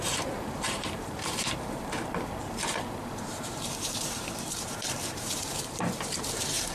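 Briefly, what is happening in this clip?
Metal-on-metal clinking of Rover V8 rocker shaft parts (rocker arms, springs and pedestals) being worked along the shaft by hand.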